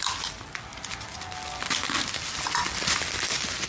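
Bubble wrap crinkling as hands work it open around a taped package. The crackles are scattered and sparse at first, then come thicker from about two seconds in.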